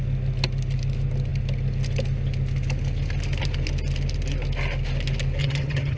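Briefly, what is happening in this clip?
Fishing boat's motor running steadily with a low drone.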